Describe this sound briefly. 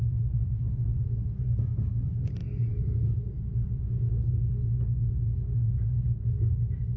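Steady low rumble of an Amtrak Cascades passenger train running along the line, heard from inside the passenger car.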